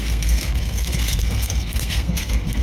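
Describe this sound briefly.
Small scissors snipping dry agar-agar (china grass) strands into short pieces: many light snips at an uneven pace, with the brittle strands rustling between them.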